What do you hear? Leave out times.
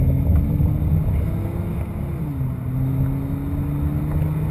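Car engine accelerating through the gears.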